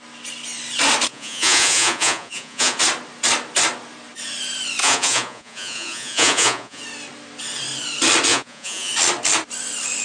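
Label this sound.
power drill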